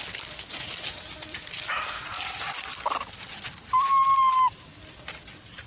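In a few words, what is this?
monkey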